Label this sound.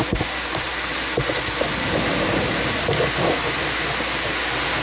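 clicks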